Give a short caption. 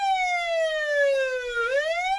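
Police siren wailing: its pitch rises quickly.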